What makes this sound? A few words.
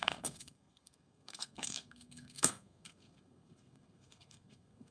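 felting needle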